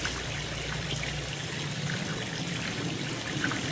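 Shallow water trickling steadily over rounded river rocks in a lined backyard stream.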